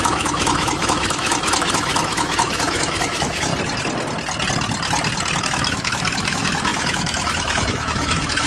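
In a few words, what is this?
truck engine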